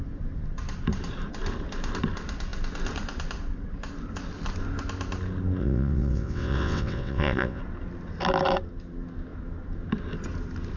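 Footsteps and gear rattling as an airsoft player moves on foot, with many small clicks and rustles. There is a sharp crack about seven seconds in and a short, loud pitched burst about a second later.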